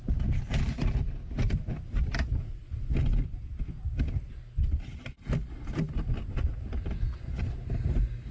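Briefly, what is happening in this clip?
Compact tractor engine running steadily, with irregular clanking and rattling of the hitched steel log trailer and its chains throughout.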